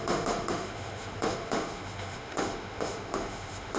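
Pen writing on an interactive display board: about a dozen faint, sharp taps and short scratches at irregular intervals as the strokes are drawn.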